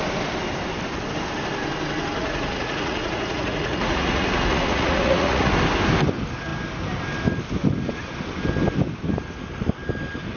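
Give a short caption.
A single-deck bus engine running as the bus pulls away.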